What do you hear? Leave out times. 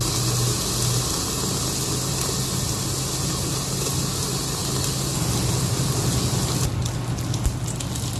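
Dumplings pan-frying in a skillet.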